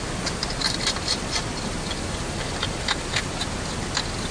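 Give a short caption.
Hedgehog eating from a food bowl: scattered sharp clicks of chewing in small clusters, over a steady hiss.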